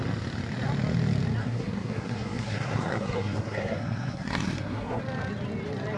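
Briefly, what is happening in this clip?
Underbone motocross motorcycle engines revving and running, their pitch rising and falling as the bikes accelerate around the track, over spectators talking.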